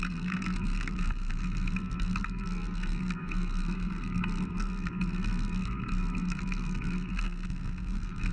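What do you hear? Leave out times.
Steady low rumble of wind buffeting a handlebar-mounted camera's microphone while a bicycle is ridden along the road.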